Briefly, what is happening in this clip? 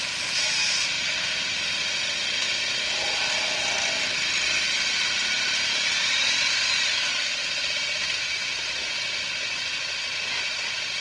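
Steady hiss of many motorcycles running around the bike in a slow-moving group ride, with no single engine standing out.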